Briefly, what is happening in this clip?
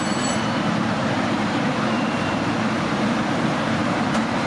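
Beijing Subway train standing at an underground platform: a steady, loud rumble and hum.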